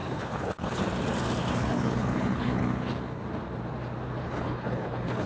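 Vehicle engine running with a steady hum under road and wind noise on the microphone while driving along at speed. The sound cuts out for an instant about half a second in.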